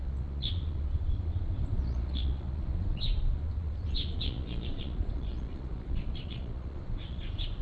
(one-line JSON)
{"title": "大澳山戰爭和平紀念公園, Beigan Township - Birds singing", "date": "2014-10-15 13:37:00", "description": "Birds singing, Sound of the waves", "latitude": "26.22", "longitude": "120.01", "altitude": "39", "timezone": "Asia/Taipei"}